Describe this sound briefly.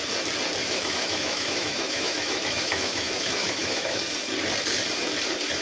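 Electric hand mixer beating an egg into creamed cake batter in a metal bowl. After a few light knocks.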